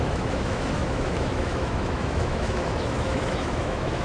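Steady low rumble of a passing bulk carrier, with a faint steady hum, wind buffeting the microphone and water washing.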